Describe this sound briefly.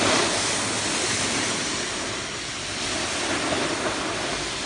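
Board edges scraping and hissing over snow while sliding downhill, swelling and fading with the turns, with wind buffeting the microphone.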